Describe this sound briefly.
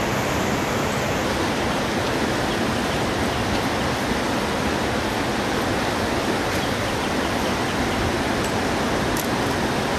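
River water rushing steadily.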